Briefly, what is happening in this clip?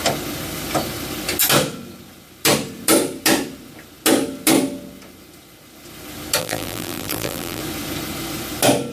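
Hammer blows on the steel header of a Kubota DC70 Plus combine harvester. They come in irregular quick groups of two to four with short pauses between, and each blow has a brief metallic ring.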